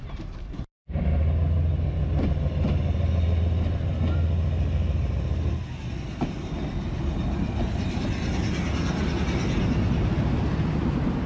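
Narrow-gauge Lxd2 diesel locomotive running close by as it moves along the track, with a strong steady low engine hum that eases about halfway through.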